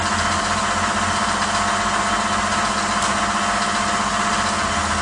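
Steady machine hum: a low drone with a couple of fixed tones above it, unchanging throughout.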